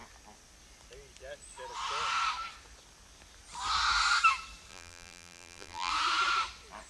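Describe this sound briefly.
Domestic geese honking.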